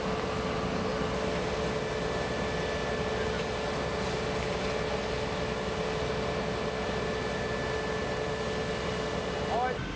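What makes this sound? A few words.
fire engine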